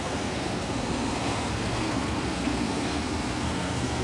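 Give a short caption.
Freight train of autorack cars passing fast at close range: a steady, loud rumble and rattle of steel wheels on the rails.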